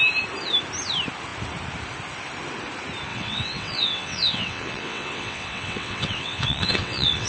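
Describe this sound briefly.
Wild birds calling.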